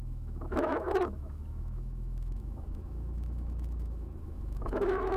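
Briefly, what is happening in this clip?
Jeep Wrangler TJ driving on wet pavement, heard from a dashcam inside the cab: a steady low engine and road rumble whose pitch rises a few times as it speeds up.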